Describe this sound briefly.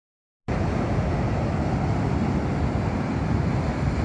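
Ocean surf breaking and washing up a sand beach, a steady rush of water with wind rumbling on the microphone.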